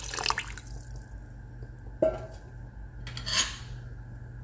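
Water poured from a glass cup into a stainless steel pot of rice and spinach, splashing for the first second or so. A single knock follows about two seconds in, then another short rush of liquid, over a low steady hum.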